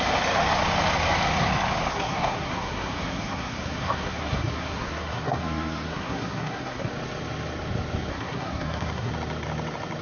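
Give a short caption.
A vehicle engine idling steadily, a low hum.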